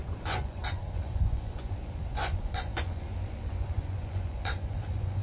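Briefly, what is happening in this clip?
Wood-Mizer BMS250 bandsaw blade sharpener running through its grinding cycle.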